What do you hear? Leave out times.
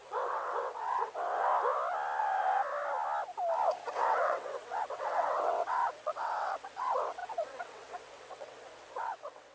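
Meerkats calling, several at once.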